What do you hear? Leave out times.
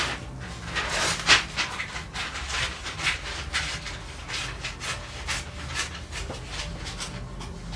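A dog panting in short, quick breaths, mixed with stiff pattern paper rustling and being cut with scissors.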